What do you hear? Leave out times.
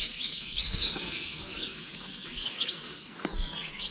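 Several songbirds singing and calling at once.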